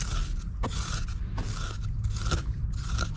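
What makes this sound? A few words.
scraping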